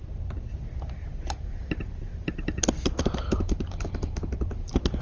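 Typing on a computer keyboard: a few scattered clicks at first, then a quicker run of keystrokes from about halfway through.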